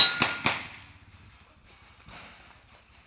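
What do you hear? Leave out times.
Rapid gunshots, each answered by the ringing clang of a steel target being hit.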